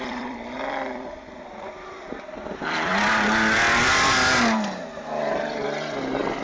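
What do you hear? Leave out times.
Mitsubishi Pajero off-roader's engine revving hard under load as it climbs a steep dirt slope, the pitch rising and falling with the throttle.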